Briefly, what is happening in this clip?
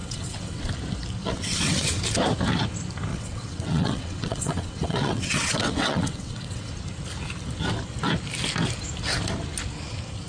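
Catfish being skinned with pliers: irregular short tearing and scraping sounds as the skin is pulled from the flesh, with small knocks of the fish and pliers against a plastic board, over a steady low rumble.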